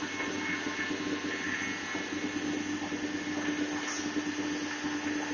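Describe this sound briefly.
Anderson CNC router running.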